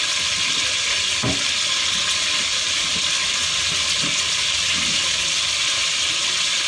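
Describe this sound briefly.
A spoon clicking and scraping in a bowl as flaked tuna is stirred into mayonnaise.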